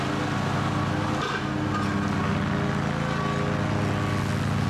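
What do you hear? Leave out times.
A 60-inch zero-turn riding mower running steadily while cutting grass, its engine pitch shifting slightly as it works.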